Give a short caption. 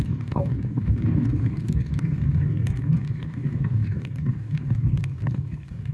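Underwater ambience heard from below the sea surface: a steady, muffled low rumble of moving water, with scattered sharp clicks throughout.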